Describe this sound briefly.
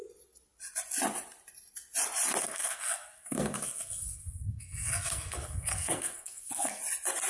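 Brown paper parcels being handled, cut at the tape and torn open, giving irregular rustling, scraping and tearing with a few handling knocks.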